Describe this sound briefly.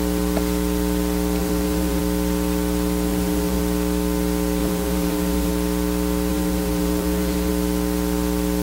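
A steady, faint electrical mains hum: a low buzz of several fixed tones that does not change, with no other sound.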